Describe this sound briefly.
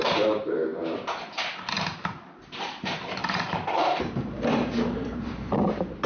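A metal hand tool clicking, knocking and scraping against a Wilwood brake caliper, a run of short, sharp clinks.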